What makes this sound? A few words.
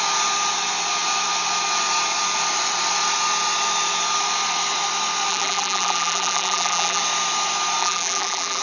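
hair dryer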